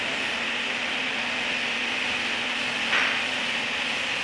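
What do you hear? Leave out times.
Compressed-air paint spray gun hissing steadily as it sprays the repaired bumper corner.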